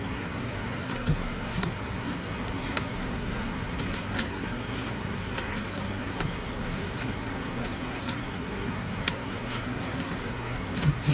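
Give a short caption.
Scattered light clicks and taps of plastic trading-card toploaders and sleeves being handled, over a steady low hum.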